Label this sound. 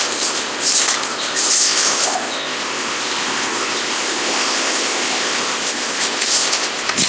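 plastic wrapping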